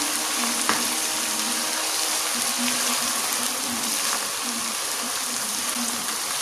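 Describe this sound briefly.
Sliced onions and ginger-garlic paste sizzling steadily in hot oil in a karahi as they fry toward light brown, with a slotted spatula stirring and scraping through them now and then.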